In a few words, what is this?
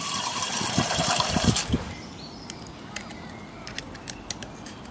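pouring water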